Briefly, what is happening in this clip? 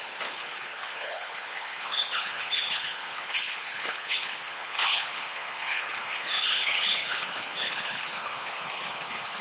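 Steady, high-pitched drone of insects in the trees.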